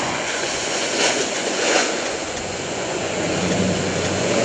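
Camouflaged 2023 Ford Super Duty pickup driving through a flooded mud hole: water splashing, with a low engine hum coming up in the second half.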